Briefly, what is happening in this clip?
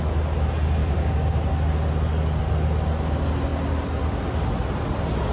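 City street traffic noise: a steady low rumble of passing vehicles, with no single event standing out.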